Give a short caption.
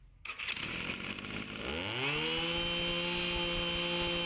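Echo 315 brush cutter's 31cc two-stroke engine idling.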